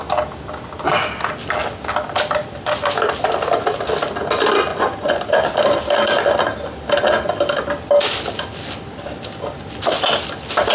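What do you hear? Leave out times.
Scattered clicks and clinks of a screwdriver, small screws and metal parts as a vintage Kenmore 158.1030 sewing machine is worked on and shifted about.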